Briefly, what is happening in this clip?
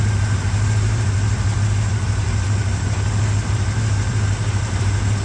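1987 Chevrolet K10's carbureted small-block V8 idling steadily, warming up on its first run after a blown head gasket was replaced.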